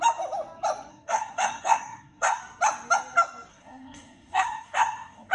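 African grey parrot mimicking a dog's barking: a quick run of a dozen or so short barks, mostly in groups of two or three, with a brief pause about three and a half seconds in.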